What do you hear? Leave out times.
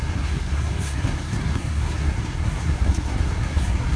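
Steady low rumble of a car heard from inside the cabin as it drives slowly: engine and road noise.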